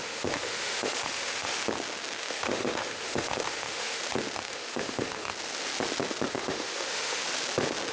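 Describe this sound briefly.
Fireworks display going off: a dense, irregular run of bangs and crackles.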